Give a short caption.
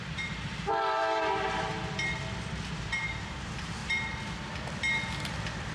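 A CSX freight locomotive's air horn sounds several blasts as the train approaches and passes: a short one, two long ones and a broken final one, over a bell ringing in an even beat. After the horn stops, the freight cars roll by with a steady rumble and wheel clatter.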